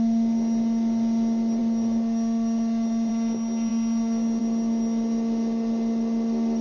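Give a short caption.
Router mounted in a router table running at full speed, a steady high hum.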